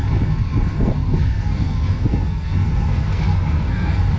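Wind rumbling on a microphone carried on a moving bicycle, with road noise underneath and a faint steady whine.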